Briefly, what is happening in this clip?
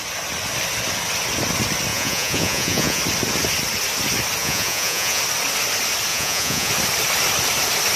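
Artificial waterfall pouring and splashing over sculpted rock.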